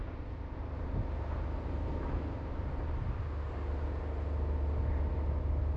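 Logging truck's diesel engine idling steadily: a deep low hum with faint steady tones above it.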